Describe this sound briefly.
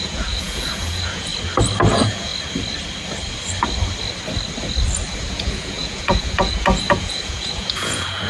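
Scattered knocks and clacks of wooden plates, wooden cutlery and a small aluminium cooking pot being set down on a wooden table.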